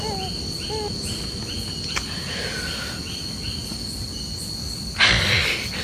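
Night insect ambience of crickets: a steady high drone with a run of short chirps repeating about twice a second through the first half. Near the end, a short, loud rush of noise lasting under a second.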